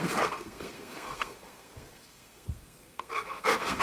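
Rottweiler panting in short, breathy strokes, heard near the start and again in the last second, with a quieter stretch between.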